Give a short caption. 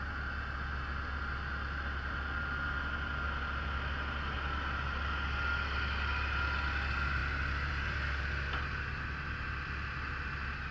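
Massey Ferguson 7485 tractor working under load pulling a plough and furrow press, heard from the press.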